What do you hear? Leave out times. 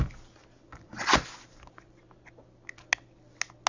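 Cardboard boxes of hockey cards being handled and set down on a table: scattered taps and clicks.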